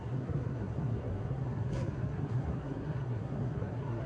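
Steady low rumble of an idling vehicle engine, with a brief sharp click about two seconds in.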